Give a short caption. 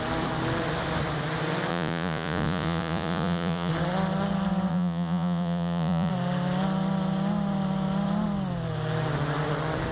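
Blade 350QX quadcopter's four electric motors and propellers running with a steady pitched buzz, heard up close from a camera mounted on the airframe.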